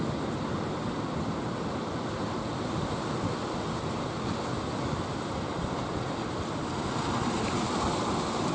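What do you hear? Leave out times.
Surf breaking and washing up a beach, with wind on the microphone.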